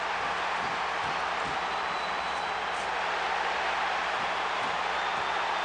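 Hockey arena crowd cheering loudly and steadily as two players fight on the ice.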